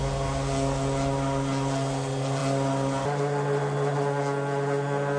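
Bauer random orbital sander running with 220-grit sandpaper on wood: a steady motor hum, its tone shifting a little about three seconds in.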